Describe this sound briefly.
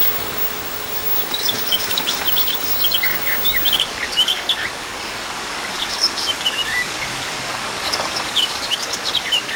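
Birds chirping and twittering throughout against faint outdoor ambience.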